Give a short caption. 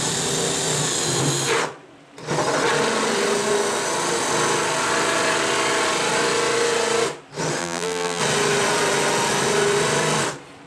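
Cordless drill boring into plywood, running in six separate runs.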